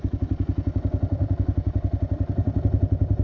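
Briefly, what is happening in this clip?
Kawasaki KLR650's single-cylinder four-stroke engine running at low revs with an even, rapid beat.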